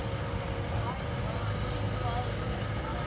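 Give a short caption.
Vehicle engine running steadily, heard from inside the cab while driving.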